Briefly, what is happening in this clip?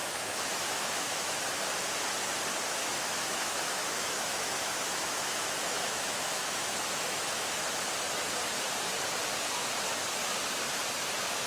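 Steady rush of the Roaring River cascading over boulders: a continuous, even wash of water.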